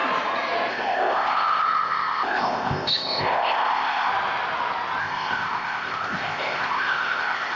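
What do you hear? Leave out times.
Live basketball game sound in a gymnasium: a basketball bouncing on the hardwood court among scattered short impacts, over continuous crowd voices and shouting from the stands.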